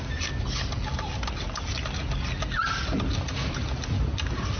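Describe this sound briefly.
Golden snub-nosed monkey chewing crisp lettuce leaves, heard as scattered short crunching clicks over a steady low hum.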